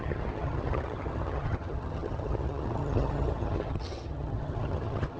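Honda Gold Wing GL1800 flat-six engine running steadily while the motorcycle is ridden, mixed with wind and road noise. A brief hiss comes about three and a half seconds in.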